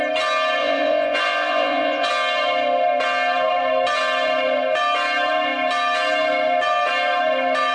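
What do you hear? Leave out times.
A chapel's church bells ringing together in plenum, all bells swinging at once.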